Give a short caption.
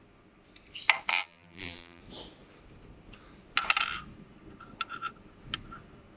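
Scattered sharp metallic clinks and taps from a small laser-welded steel tube tee being handled and set against a perforated steel worktable.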